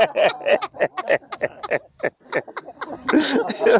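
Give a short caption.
Laughter.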